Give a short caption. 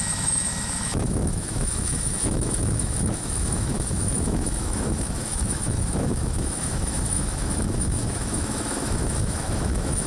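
Military transport helicopter's twin turbine engines whining loudly.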